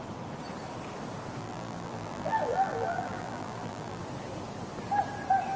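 Two brief pitched animal calls over steady outdoor wind noise on the microphone: one about halfway through with a swooping pitch, then a short pair near the end.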